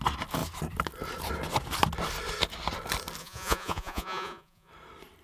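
Gable-top paperboard drink carton being forced open by hand: the folded spout crinkles and tears in a dense run of crackles for about four and a half seconds, then goes quieter. The spout is stuck and won't come open.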